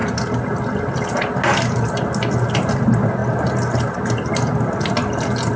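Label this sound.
water tap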